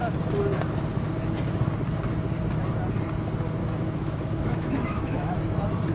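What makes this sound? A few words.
horse hooves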